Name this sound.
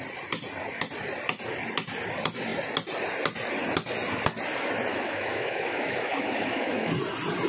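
wood chopping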